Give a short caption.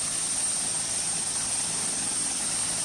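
Air-ambulance helicopter running on the ground with its main rotor turning, before lift-off. The turbine gives a steady high-pitched whine over continuous, even rotor and engine noise.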